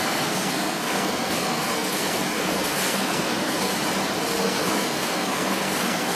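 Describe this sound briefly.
Schwinn AirDyne air bike's fan whooshing steadily as it is pedalled with arms and legs.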